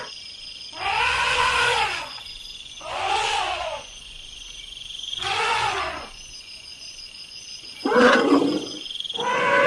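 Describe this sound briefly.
Elephant trumpeting.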